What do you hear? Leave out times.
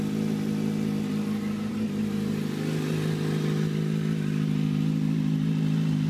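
Kawasaki Z800's inline-four engine idling steadily through a newly fitted Ixil twin-outlet slip-on exhaust.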